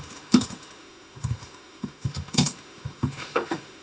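Typing on a computer keyboard: a faint, irregular run of keystrokes as a line of code is entered.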